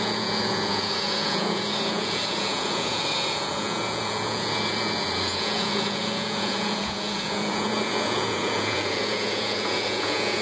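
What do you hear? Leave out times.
Upright vacuum cleaner running on carpet: a steady motor noise with a constant low hum underneath.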